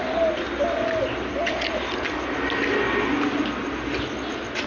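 Pigeons cooing: several short coos, each rising and falling in pitch, close together in the first second and a half, with a few faint sharp clicks among them.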